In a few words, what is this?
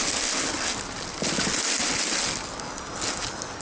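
plastic bag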